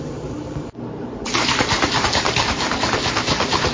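Pre-workout drink being mixed in a plastic shaker bottle: a fast, dense rattling that starts about one and a half seconds in and cuts off just before the end.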